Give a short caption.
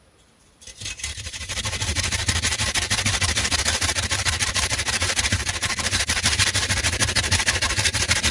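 A bow saw cutting through a log in rapid back-and-forth strokes.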